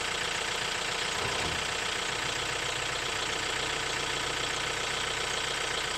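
A vehicle engine idling steadily, an even running sound with no change in pitch or level.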